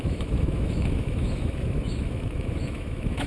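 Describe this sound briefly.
Mountain bike rolling fast down a dirt singletrack: a steady low rumble of tyres and wind on the camera's microphone, with a few sharp clicks and rattles from the bike over bumps.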